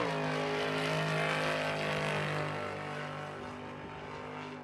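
Drag-racing car's engine at full throttle pulling away down the strip. Its pitch drops about a quarter-second in as it shifts up, then it fades steadily as the car moves off, cutting off sharply near the end.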